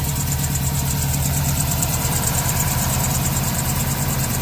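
Subaru Impreza STI's turbocharged flat-four idling steadily, with a fast, rhythmic squeaking over it. The owner believes the squeak comes from a failing air-conditioning compressor belt idler (tensioner) pulley.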